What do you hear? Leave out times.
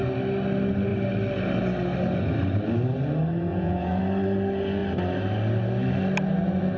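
Engines of several front-wheel-drive stock cars running and revving at once, their many pitches rising and falling as the cars speed up and slow down.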